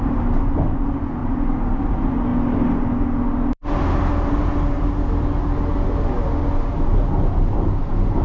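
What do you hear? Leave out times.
Bus engine running with road noise, a steady low hum heard from inside the moving bus.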